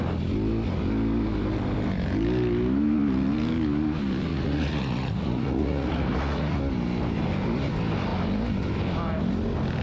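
A 250cc motocross bike engine, heard from the rider's onboard camera, revving up and down repeatedly as the throttle is worked, under a constant rush of wind and track noise.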